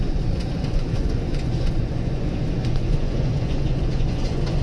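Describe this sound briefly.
Steady low rumble of a ship's engine heard on deck.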